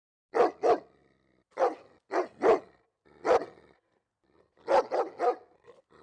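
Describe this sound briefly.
A dog barking.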